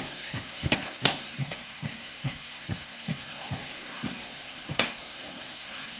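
Perforated metal spatula stirring and scraping against a metal kadhai, about two or three strokes a second with a few louder clinks, while sliced almonds, cashews and pistachios sizzle in hot ghee.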